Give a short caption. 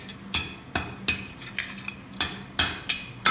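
Blacksmith's hammer forging iron by hand. A few single heavy blows come first.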